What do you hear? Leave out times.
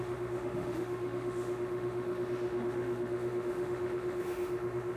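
A steady motor hum at a constant pitch, with a slight regular pulsing.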